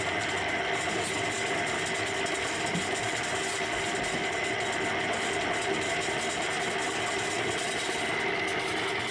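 Small drum concrete mixer running with a steady hum, its turning drum mixing sand, water and cement into mortar.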